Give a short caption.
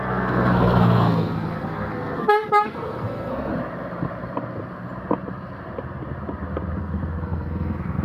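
Road traffic passing close.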